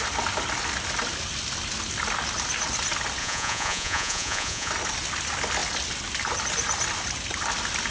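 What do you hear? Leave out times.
Water of a natural spring trickling and splashing steadily.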